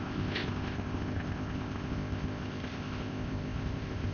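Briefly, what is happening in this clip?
Steady low hum of an idling engine.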